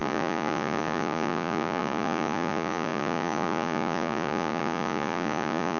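Solidoodle 3 desktop 3D printer running mid-print: a steady whir from its fans and stepper motors, with two steady high tones over it.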